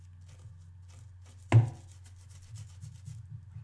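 Watercolour brush bristles scrubbing over a ridged silicone brush-cleaning pad in short scratchy strokes, over a steady low hum. A single sharp knock, the loudest sound, comes a little under two seconds in, and a few softer bumps follow near the end.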